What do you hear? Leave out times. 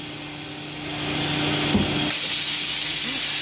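CNC drilling machine running, with a steady hiss of coolant mist spraying at the drill over a steady motor hum.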